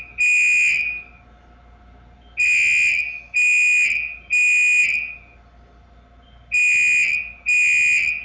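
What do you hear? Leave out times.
Fire alarm sounding under test, beeping the temporal-three evacuation pattern.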